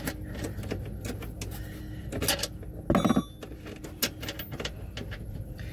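Socket wrench working the seat-mount bolts: scattered metal clicks and clinks, with a louder knock about two and a half seconds in.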